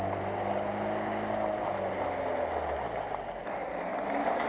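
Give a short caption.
Off-road engines labouring through deep mud, pitch rising and falling with the throttle.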